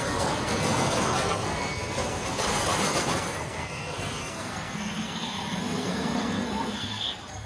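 Steel roller coaster train rumbling along its track, a loud rushing roar that eases off after about seven seconds.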